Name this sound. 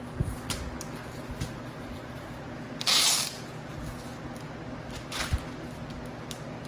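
tape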